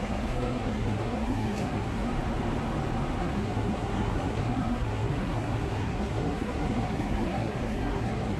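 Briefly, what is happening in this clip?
Steady low drone of a large cargo ship's engine underway, mixed with the even rush of water and air along the hull and wake.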